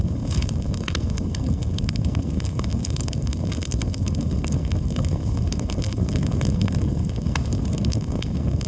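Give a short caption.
Fire crackling: a steady low rumble of flames with frequent sharp pops and snaps at irregular intervals, a few of them much louder than the rest.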